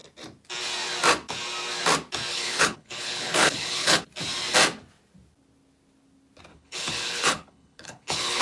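Cordless drill-driver driving screws through an aluminium linear-bearing block into the wooden base: a string of short motor runs in quick succession, a pause of about two seconds after the middle, then two more runs.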